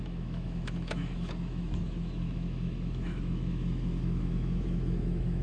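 A vehicle engine idling with a steady low hum, with a few light clicks about a second in as a plastic boombox is carried by its handle.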